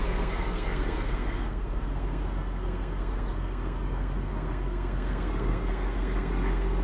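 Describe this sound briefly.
Peterbilt 379 semi truck's diesel engine running steadily as the truck pulls slowly away from a stop, heard from inside the cab.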